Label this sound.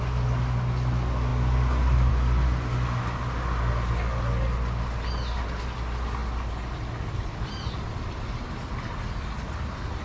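machinery hum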